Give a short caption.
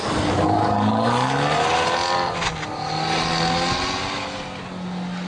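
Dodge Dart's engine revving up and down in several bursts as the car slides around on snow, over a hiss of spinning tyres throwing up snow.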